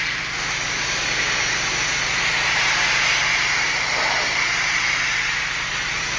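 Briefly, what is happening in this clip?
Pressure washer spraying a brick wall.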